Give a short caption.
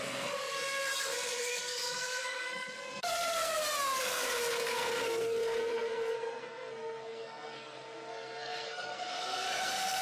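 2012 Formula 1 2.4-litre V8 engine note, high-pitched with a whistle-like whine.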